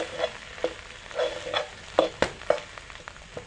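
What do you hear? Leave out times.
Fish roe frying in oil in an aluminium kadai, stirred and scraped with a steel spoon: a steady sizzle with frequent short scraping clicks.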